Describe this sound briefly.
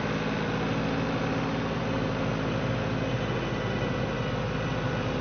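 New Holland 5500 tractor's diesel engine running steadily under load, pulling a Maschio super seeder whose rotor churns through the straw stubble and soil.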